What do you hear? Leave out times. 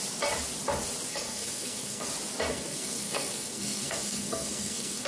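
Sliced cabbage, capsicum and onion sautéing with garlic in hot oil: a steady sizzle.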